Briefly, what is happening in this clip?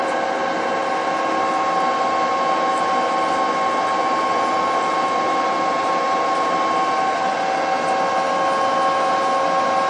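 Metal lathe running a dry thread-cutting pass, with a high-speed steel tool bit cutting a coarse 6 mm pitch thread in the bar.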